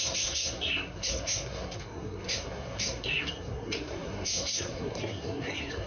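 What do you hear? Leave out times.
White Java sparrow singing.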